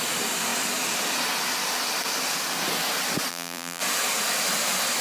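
Electric model train running on its track: a steady whirring hiss, with a single short knock about three and a half seconds in.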